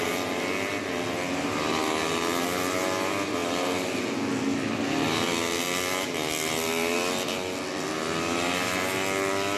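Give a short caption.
Several racing motorcycle engines running hard as the bikes pass through a corner. Their overlapping pitches rise and fall as the riders brake, shift gears and accelerate.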